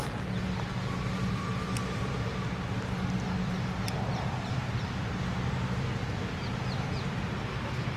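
Steady road traffic noise with a constant low engine hum. A short horn toot sounds near the end.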